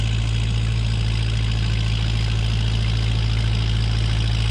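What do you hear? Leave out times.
Kubota MU4501 tractor's diesel engine running steadily under load, driving a PTO rotary tiller through dry soil.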